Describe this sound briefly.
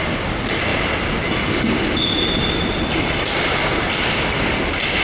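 Badminton rally.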